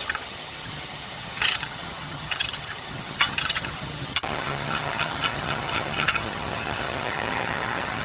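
Socket ratchet with a 10 mm Allen bit clicking in four short bursts as a plug is tightened into the sensor port of a catalytic converter pipe. In the second half, lighter small metallic clicks of parts being handled, over a faint low hum.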